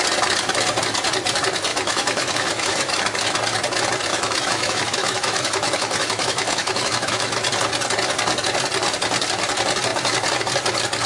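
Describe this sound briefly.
A 1970 400 small-block Chevy V8 fires on the starter button and runs at a fast idle.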